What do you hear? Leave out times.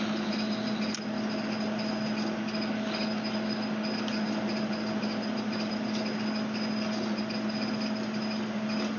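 K40 CO2 laser cutter running an engraving job: a steady hum from its fan and pump under the whirr of the stepper-driven head moving.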